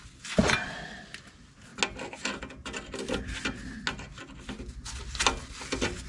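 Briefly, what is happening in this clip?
Brake-line nuts being threaded by hand into a new rear wheel cylinder: irregular small metallic clicks and taps, with gloved fingers rubbing on the fittings and steel lines.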